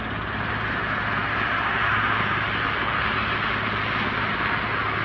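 Helicopter heard at a distance: a steady rushing drone with a low hum beneath it, swelling slightly about one and a half seconds in.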